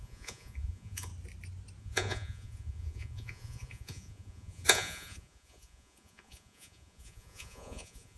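Small metal clicks and taps of an Allen key and fingers working the ripper pin mount of an RC bulldozer, with one sharper click about four and a half seconds in.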